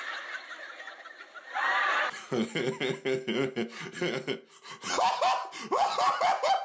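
A man laughing close to the microphone, in quick repeated bursts that grow louder in the second half, after a quieter, murmuring start.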